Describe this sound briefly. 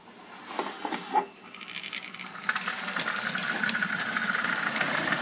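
HO scale model train running on its track.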